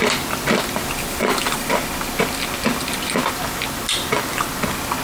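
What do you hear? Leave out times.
A person crunching and chewing a small, hard, pressed-sugar cat-shaped candy in the mouth.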